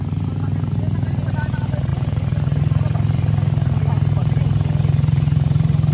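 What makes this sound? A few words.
boat engine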